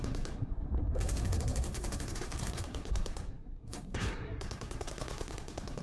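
Automatic gunfire in several long bursts of rapid, evenly spaced shots with short gaps between them, and a single shot about three and a half seconds in.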